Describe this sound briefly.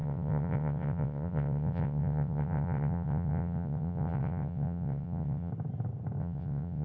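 The nine Merlin 1D engines of the Falcon 9's first stage, heard on the rocket's onboard audio during supersonic ascent.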